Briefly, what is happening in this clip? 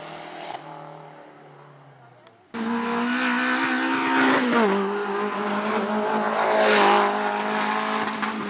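Rally car engines at full throttle, the pitch climbing and stepping down at each gear change.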